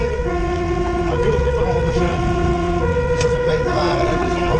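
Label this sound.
siren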